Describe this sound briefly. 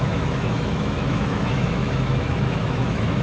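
Tractor engine and hay mower running steadily under load while cutting standing grass, heard from inside the tractor cab.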